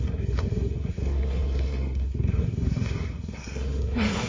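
Cheetah purring up close, a steady, continuous low rumble. Near the end a brief wavering vocal sound rises over it.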